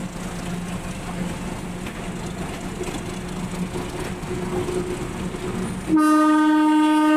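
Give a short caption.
Diesel-electric locomotive of a moving train running on the track, a dense rumble and rattle.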